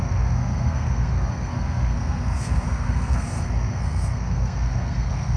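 Steady low outdoor rumble with a few brief, high, thin chirps about two and a half to four seconds in.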